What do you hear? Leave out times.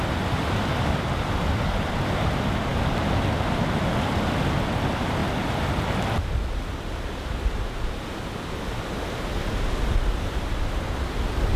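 Mountain river rushing through whitewater rapids: a loud, steady roar of water.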